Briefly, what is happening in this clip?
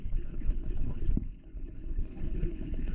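Small motorcycle engine running as the bike rolls along, heard from on board with wind on the microphone.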